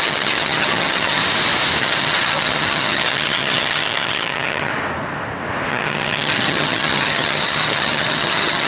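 Heavy rain pouring steadily on a road and roof, briefly duller about five seconds in.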